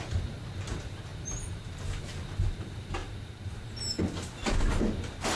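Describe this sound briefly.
Low steady hum with scattered faint knocks of someone moving about out of view.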